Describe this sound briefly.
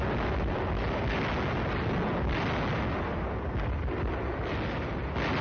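Battle sounds from an old newsreel soundtrack.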